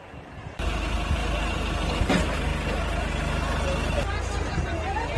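A steady, low engine hum starts abruptly about half a second in, with people talking in the background.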